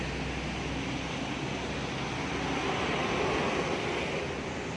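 Traffic on a rain-soaked road: steady tyre hiss and spray on wet asphalt, swelling as a vehicle passes about three seconds in. A truck's low engine rumble fades out about a second in.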